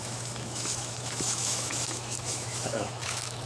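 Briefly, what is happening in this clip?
Footsteps and rustling through tall grass and dry brush, with irregular crackles of twigs underfoot, over a steady low hum.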